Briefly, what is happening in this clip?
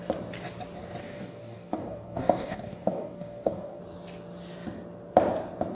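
A glue stick rubbing on paper cutouts and paper being handled on a tabletop: scattered light taps and scrapes.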